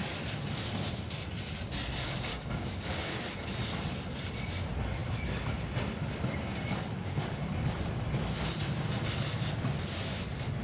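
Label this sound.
freight train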